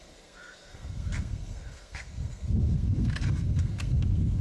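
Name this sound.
microphone rumble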